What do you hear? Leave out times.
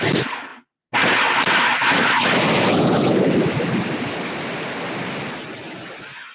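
Black and Decker food processor chopping fresh tomatoes.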